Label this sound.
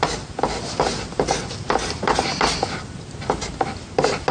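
pencil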